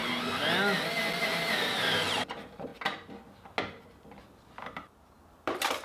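DeWalt cordless screwdriver running for about two and a half seconds, driving a bolt through a metal hinge, its motor whine wavering in pitch as the load changes. It stops suddenly, followed by a few light clicks and knocks.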